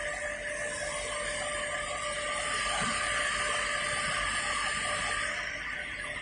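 Karnaval cotton candy machine running, its spinning head giving a steady motor hum with a whirring hiss.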